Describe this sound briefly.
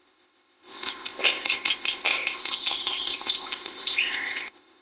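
A metal fork beats a raw egg mixture in a ceramic bowl.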